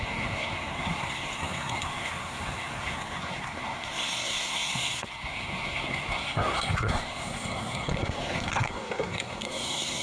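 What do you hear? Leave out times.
Underwater sound of scuba breathing.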